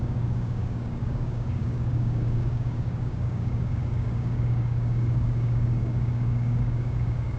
Field in Sandy - Outside Sandy/Elks Bugling
Empty field near dusk on a cool early fall day. Caught some elks running and bugling.